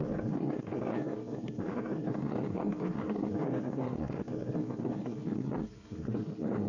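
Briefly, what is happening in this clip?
Strong, gusty wind buffeting the microphone on an exposed hilltop, a loud low rumble that surges and eases in gusts.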